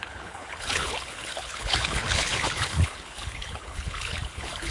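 Shallow sea water splashing and lapping at shoreline rocks as a hooked fish is drawn in, with a low wind rumble on the microphone and a single dull thump about two and a half seconds in.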